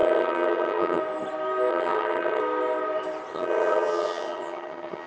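NJ Transit passenger train's multi-chime air horn sounding a long blast of about three and a half seconds, then a shorter blast after a brief break, as a grade-crossing warning.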